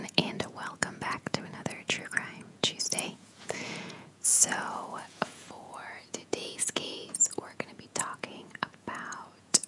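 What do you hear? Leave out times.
A woman whispering close into a microphone, with many small sharp clicks between the words.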